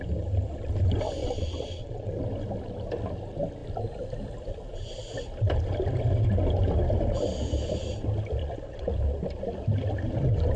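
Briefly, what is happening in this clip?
Scuba diver breathing through a regulator underwater.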